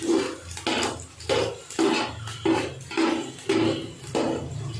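A spoon scraping and knocking against the inside of a metal pot while chopped onions are stirred as they fry in ghee. The strokes come regularly, about one every two-thirds of a second.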